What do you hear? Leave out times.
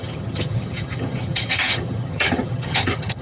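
Jewelry clinking and clicking as small pieces are handled and hung in a jewelry organizer cabinet.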